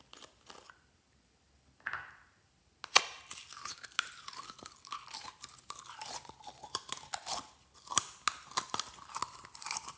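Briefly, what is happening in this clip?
Sticky red glitter slime being pulled from its tub, stretched and squeezed between the fingers. It crackles and pops in quick runs.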